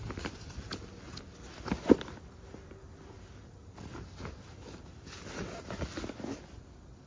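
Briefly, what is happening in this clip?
Hands handling nylon and canvas gear bags.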